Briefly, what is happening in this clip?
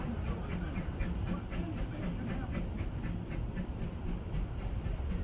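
Steam locomotive E.P. Ripley and its train running, heard from the open passenger car right behind the tender: a steady rumble and steam hiss with a quick regular beat of short strokes.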